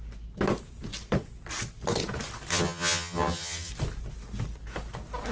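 A few light taps and rustles of trading cards and a cardboard card box being handled and set down on a tabletop.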